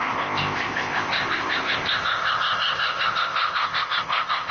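Model steam locomotive and freight boxcars running past close by: a rapid, even rhythmic clicking that grows louder about two seconds in as the train nears.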